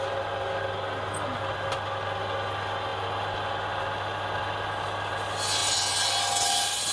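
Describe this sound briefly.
Bench-mounted power saw running steadily with a low motor hum, cutting lengthwise through a palm log.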